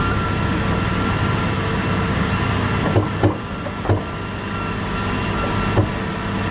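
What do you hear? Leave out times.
Farm loader's diesel engine running steadily while its hydraulics work a silage grab bucket.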